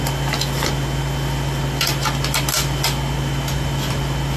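A quick cluster of about six sharp clicks and knocks from a plastic embroidery hoop being unclipped and pulled off the fabric, over a steady low background hum.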